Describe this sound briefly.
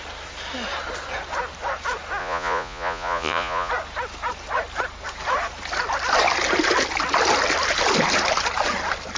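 Dogs barking repeatedly.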